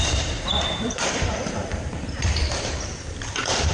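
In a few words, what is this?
badminton rackets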